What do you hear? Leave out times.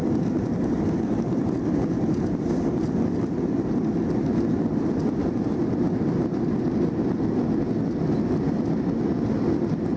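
Jet airliner cabin noise during takeoff and climb-out: the engines at takeoff power heard from a window seat as a steady, low rush.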